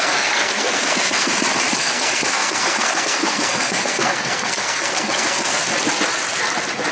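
Pool water splashing from a swimmer's front crawl: the flutter kick and arm strokes churn the surface in quick, uneven splashes, busiest in the first few seconds and settling into a steadier wash later.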